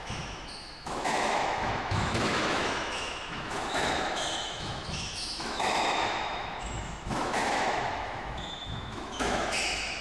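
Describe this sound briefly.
Squash rally.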